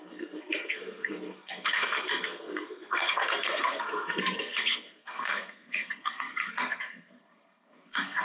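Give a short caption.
Computer keyboard typing.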